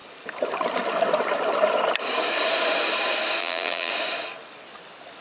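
Scuba diver breathing through a regulator underwater: a crackling, bubbling exhalation starting about half a second in, then a click and a steady hiss of inhalation through the demand valve for about two and a half seconds that stops sharply.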